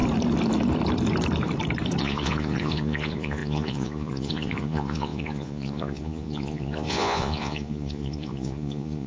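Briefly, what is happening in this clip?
GE dishwasher running: water spraying and splashing inside the tub over a steady pump-motor hum.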